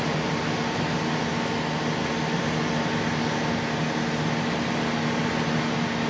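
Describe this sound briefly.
Kohler generator set's Mitsubishi diesel engine running steadily.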